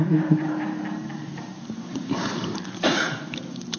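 A man coughing and clearing his throat a few times close to the microphone, in short bursts, over a faint steady low hum.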